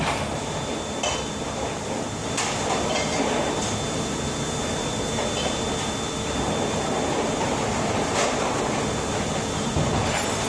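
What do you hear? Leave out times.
Dishes, trays and plastic racks clattering and knocking in a stainless steel sink during hand dishwashing, in irregular bursts over a steady mechanical hum.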